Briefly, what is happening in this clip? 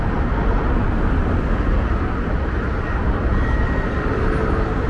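Steady road traffic on a busy city street: a constant rush of passing cars and other motor vehicles, engines and tyres, with heavy low rumble.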